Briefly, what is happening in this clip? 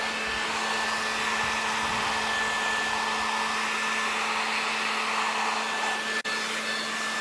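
Electric blower switched on.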